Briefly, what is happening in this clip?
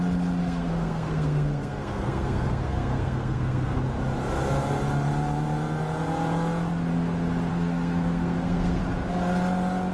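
BMW Compact Cup race car's engine heard from inside the cabin, running hard around the circuit. Its note rises and sags through the lap and drops sharply a few times.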